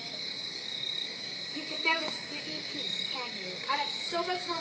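Evening outdoor chorus of frogs and insects: a steady high-pitched trill, with a few short calls rising over it now and then.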